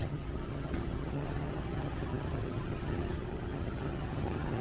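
City street traffic noise: a steady low rumble with a steady hum that stops about four seconds in, and a few light clicks.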